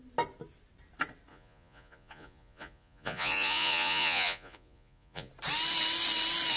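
Cordless drill with a socket bit, driving a bolt into a mower engine's cover plate. It runs in two steady-pitched bursts, a short one about halfway in and a longer one near the end, and each winds down in pitch as the trigger is released. A couple of sharp knocks come before them as the parts are handled.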